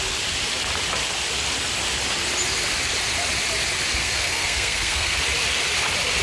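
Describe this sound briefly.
Steady rush of a shallow creek running over rock ledges at low water, with a faint low rumble underneath.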